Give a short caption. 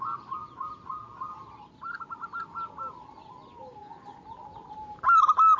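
Local zebra dove (perkutut) singing.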